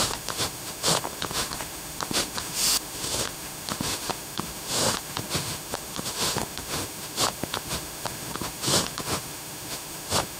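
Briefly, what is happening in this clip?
Pen writing hanja characters on paper: quiet, short scratchy strokes with sharp ticks between them, in an uneven rhythm.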